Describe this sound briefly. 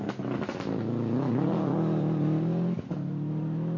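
Subaru Impreza 555 Group A rally car's turbocharged 2.0-litre boxer engine approaching, passing at speed and pulling away, revving hard with a rising and falling pitch. It is cut through by several sharp anti-lag backfire bangs.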